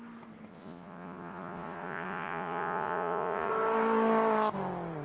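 Racing car engine speeding up, rising in pitch and growing louder, then dropping sharply in pitch and fading as it passes by, just before the end; a sharp click follows.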